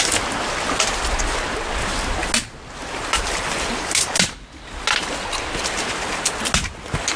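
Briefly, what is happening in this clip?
A hand saw cutting firewood in quick back-and-forth strokes, in two runs with a short pause between, after some scattered knocks and clicks of wood being handled.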